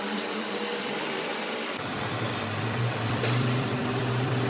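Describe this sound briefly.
Gas soldering torch burning with a steady, even hiss, heating the seam of a truck radiator's top tank.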